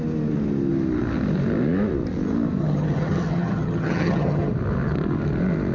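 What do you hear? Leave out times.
Yamaha motocross bike engine under race throttle, its pitch climbing and dropping again and again as the throttle is opened and shut through the corners and jumps of a dirt track.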